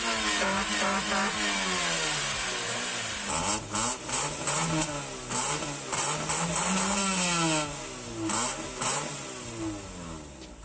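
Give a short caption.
Nissan Sentra B13's four-cylinder engine, fitted with a high-flow air filter, revved again and again while parked. Its pitch climbs and falls in short blips.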